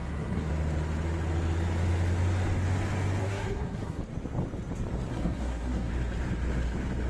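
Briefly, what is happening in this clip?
Engine and road noise of a moving bus, heard from a window seat, loud and continuous.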